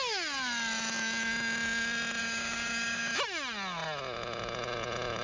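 A Novarossi Mito .21 nitro engine in a 1/8 GT RC car is blipped three times, about 3.4 s and 5.7 s apart. After each blip the revs fall back. The first time they hang at a steady high idle; the second time they drop further to a low idle, coming down in two stages. The engine is still untuned: idle and especially the low-speed needle remain to be opened up.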